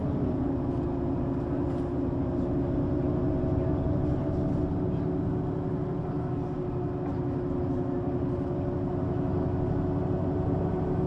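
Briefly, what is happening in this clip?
Mercedes-Benz O 530 G Citaro articulated bus with ZF automatic gearbox, heard from on board: the diesel engine and drivetrain running steadily with a steady whining tone.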